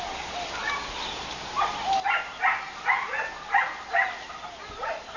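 Farm animals calling: a run of short, repeated calls, about three a second, starting about one and a half seconds in, with a few scattered calls before.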